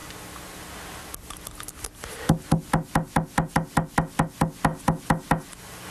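Fly-tying hair stacker being tapped on the bench to even the tips of a bunch of elk hair. A few soft clicks, then a fast, even run of sharp knocks, about seven a second, lasting about three seconds.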